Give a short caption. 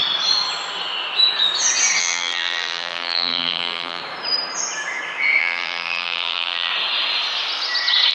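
Many small birds chirping and singing over one another: a dense chorus of short, repeated high notes and trills over a steady background of outdoor noise.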